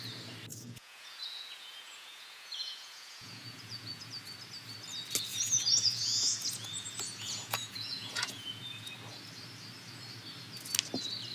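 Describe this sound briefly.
Taped paper being cut with a craft knife and handled.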